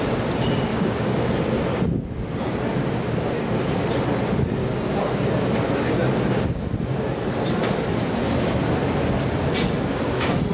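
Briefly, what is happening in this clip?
ITK glass passenger elevator travelling: a steady low rumbling noise.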